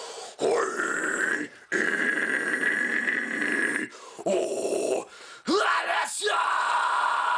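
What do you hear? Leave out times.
A man's harsh screamed and growled metal-style vocals, about five drawn-out screams with short breaths between, in imitation of the band's screaming.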